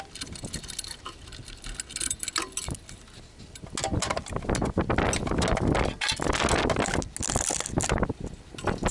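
Metal tools and parts clinking and rattling as hands work in a welder/generator's engine compartment: a few scattered clicks at first, then busier, irregular clatter from about halfway through.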